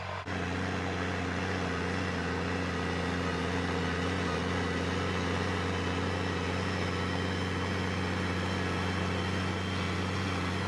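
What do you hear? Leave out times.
Farm tractor diesel engines running steadily under load in the field, in three separate shots. First an Ursus 912 pulls a seed drill.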